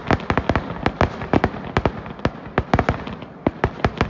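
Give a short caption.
Fireworks display going off: many sharp bangs and crackles in rapid clusters, with a few short lulls.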